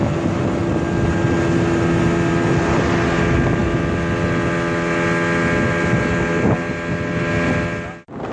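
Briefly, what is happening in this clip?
Speedboat engine running steadily at speed, with a hum whose pitch shifts a little.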